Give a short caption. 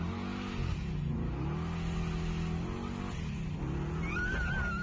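Supercharged 572 big-block V8 running loud, its pitch sweeping up and down in several revs.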